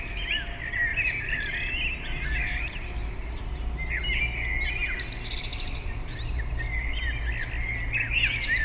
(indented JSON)
{
  "date": "2022-04-26 04:00:00",
  "description": "04:00 Brno, Lužánky - early spring morning, park ambience\n(remote microphone: AOM5024HDR | RasPi2 /w IQAudio Codec+)",
  "latitude": "49.20",
  "longitude": "16.61",
  "altitude": "213",
  "timezone": "Europe/Prague"
}